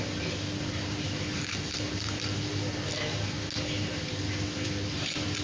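Kitchen knife slicing fresh okra pods held in the hand, making about eight short crisp cutting clicks at irregular intervals, mostly in the middle of the stretch, over a steady low hum.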